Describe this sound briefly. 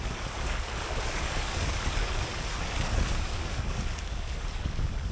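Wind buffeting the microphone over the rush and splash of water along the hull and wake of a small sailboat under sail.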